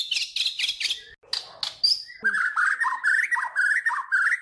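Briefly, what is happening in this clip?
White-rumped shama of the Bornean white-crowned race singing energetically. Phrases of fast, rattling repeated notes alternate with higher sharp whistles and chips, with short breaks between phrases.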